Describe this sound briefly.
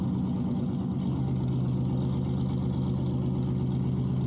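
An LS1 V8 in a swapped Mazda RX-7 idles through its new dual exhaust.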